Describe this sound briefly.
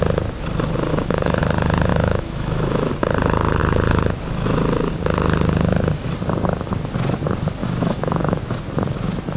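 Domestic cat purring steadily.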